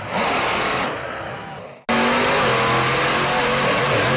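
Monster truck engine revving hard, its pitch rising and falling. About halfway through the sound cuts out for an instant and comes back louder.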